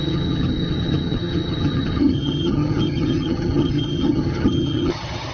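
Printrbot Simple Metal 3D printer printing in PLA: its stepper motors whine in short tones that change pitch every fraction of a second as the print head moves. The whine cuts off suddenly about five seconds in.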